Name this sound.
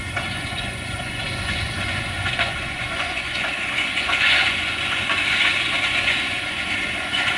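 truck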